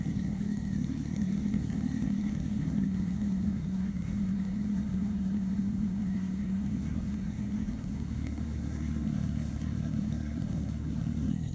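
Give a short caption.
A Ferrari V8 accelerates away, its pitch climbing and dropping back at each gear change.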